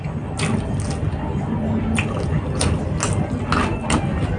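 Close-up eating sounds of a person chewing rice and curry eaten by hand: wet chewing and squishing, with sharp mouth clicks and smacks about every half second to a second.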